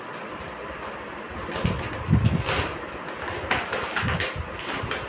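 Shiny foil gift-wrapping paper crinkling and tearing as presents are unwrapped, in short irregular rustles, with a few low thuds about two to three seconds in.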